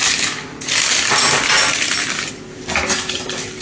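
Kitchenware clattering and scraping on a worktop, loudest between about one and two seconds in.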